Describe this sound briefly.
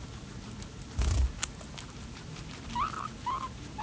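Guinea pigs chewing carrot, heard as faint scattered crunching clicks.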